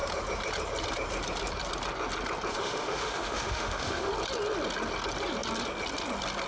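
A small machine running with a steady, rapid rattle.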